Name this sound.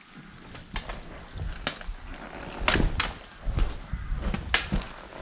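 wind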